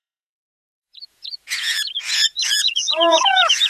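High-pitched bird-like chirps that start after about a second of silence and then repeat rapidly and evenly, joined by short noisy swishes and, about three seconds in, a brief pitched sound that slides down.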